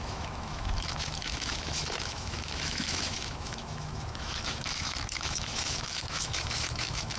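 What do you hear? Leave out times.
Brown kraft-paper package wrapping crinkling and tearing as it is cut and pulled open by hand.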